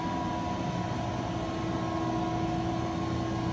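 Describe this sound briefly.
PTFE ram extrusion machinery running: a steady mechanical hum with several steady whining tones.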